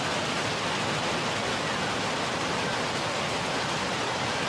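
Floodwater rushing steadily, an even noise of fast-moving water with no breaks.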